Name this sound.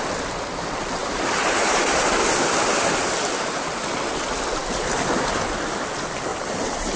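ocean waves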